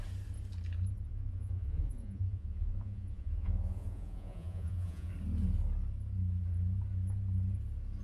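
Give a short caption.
Motor vehicle engine running at low revs as it drives, its pitch rising and falling slightly, with scattered light rattles and knocks from the vehicle.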